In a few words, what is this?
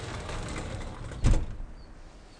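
thump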